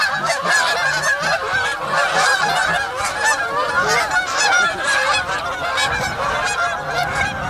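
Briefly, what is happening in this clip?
A large flock of geese calling: a dense, unbroken chorus of many overlapping honks.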